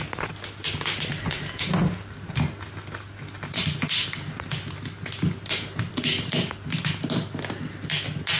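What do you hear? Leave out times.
Grey squirrel gnawing a pine cone, its teeth cracking and snapping off the scales in irregular crisp clicks, some in quick runs and some single and louder.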